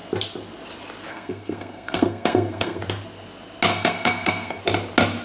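Silicone spatula stirring and scraping thick cake batter in a stainless steel bowl, then in the last two seconds a quick run of sharp knocks, about four or five a second, as the spatula strikes the metal bowl.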